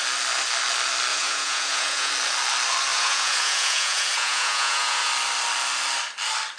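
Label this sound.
electric toothbrush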